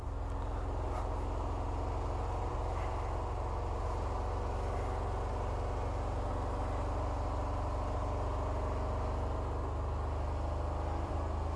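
A 1982 Jeep CJ7's 5.7-litre V8 running steadily with a loud, low exhaust rumble through its modified exhaust.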